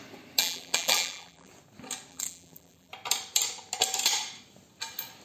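Irregular metallic clinks and clatter of steel bolts being fitted through the mounting brackets of an electric motor on a welded steel-angle frame, with the sharpest knocks about half a second in and another cluster past the middle.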